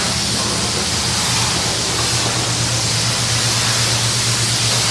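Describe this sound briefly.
High-pressure car-wash wand spraying water onto a car, a loud steady hiss, with a steady low hum underneath.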